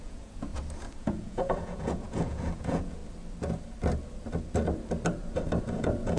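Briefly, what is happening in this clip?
Irregular small clicks and taps of a plastic glue syringe being handled and pressed against a piano's wooden rib and soundboard while glue is injected into the separated joint.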